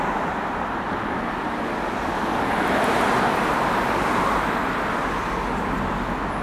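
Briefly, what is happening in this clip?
Road traffic.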